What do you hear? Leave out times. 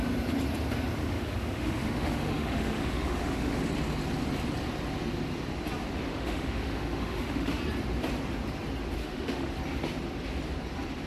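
Model trains running on track with a steady rumbling clatter.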